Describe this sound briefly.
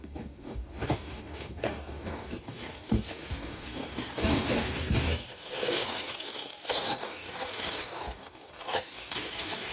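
Unpacking a cardboard box: packing paper and wrapping rustling and crinkling, with cardboard scraping and hard parts clacking as they are lifted out and set down.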